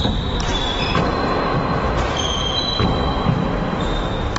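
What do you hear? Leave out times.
Handball rally on an indoor hardwood court: a rubber handball struck by gloved hands and bouncing off the walls and floor, heard as a few sharp knocks. There are also short high squeaks of sneakers on the wooden floor.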